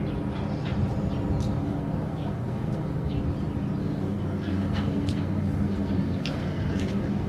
recorded at a bus stop near garbage truck company. they keep a bunch of peafowls on their premises. bird's call can be heard a few times. a worker mows the grass around the place on a big mower. various objects get under the blades, sounds of them being mangled are to be heard.